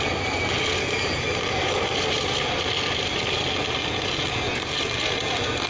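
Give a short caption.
Stick welding arc on aluminium plate, crackling steadily as the electrode lays the first (root) pass of a flat fillet weld, over a steady low hum.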